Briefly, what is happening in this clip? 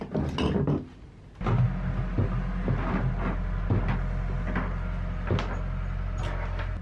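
Books and household objects being handled and set down on wooden surfaces: scattered knocks and thuds.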